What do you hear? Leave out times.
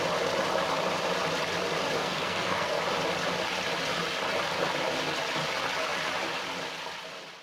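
Potato slices deep-frying in hot oil, sizzling and bubbling hard as the salted water just poured over them boils off.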